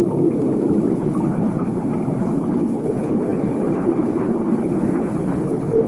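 Steady low rumbling wash of noise with no distinct events.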